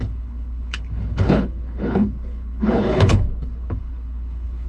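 Non-slam (soft-close) camper kitchen drawers sliding on their runners, worked several times in short strokes, the loudest a little after three seconds in.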